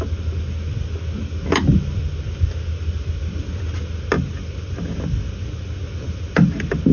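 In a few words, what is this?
hand tools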